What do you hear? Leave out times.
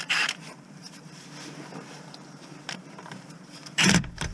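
Hand tools and bolts clinking and scraping against metal on a car's gearbox and engine mounts, as scattered light clicks and knocks.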